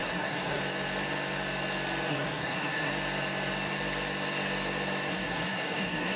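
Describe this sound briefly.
A homemade lathe driven by a 0.6 kW electric pump motor running steadily, with a steady hum and hiss, as a hand chisel cuts the spinning workpiece.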